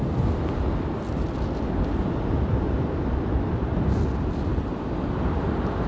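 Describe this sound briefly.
Storm surf breaking on a shallow sandy beach: a dense, steady wash of waves with strong wind buffeting the microphone.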